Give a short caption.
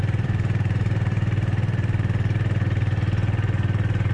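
Small fishing boat's engine idling.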